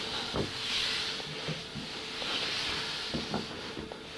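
Someone climbing a narrow stone stairway: slow breathing that swells in and out every second or two, with a few soft footfalls on the stone steps.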